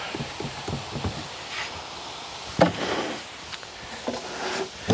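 Plastic beehive frames being nudged into place in a wooden hive box: a run of light clicks and taps, then one sharper knock about three seconds in and a louder rustling burst near the end.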